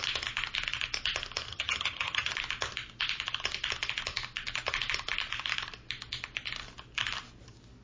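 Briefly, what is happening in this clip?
Typing on a Gamakay K66 mechanical keyboard with lubed Gateron Red switches, PE foam and a tape mod, fitted with cherry-profile PBT keycaps: a dense run of clacky keystrokes.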